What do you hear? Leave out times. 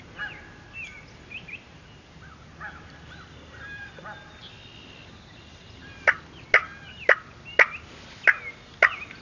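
Turkey calling.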